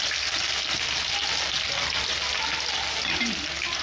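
Chopped garlic frying in hot oil in a kadai: a steady sizzle with fine crackling.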